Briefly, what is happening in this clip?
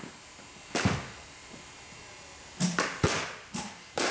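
Softball bats hitting pitched balls in batting cages: a series of sharp cracks and thuds from two batters.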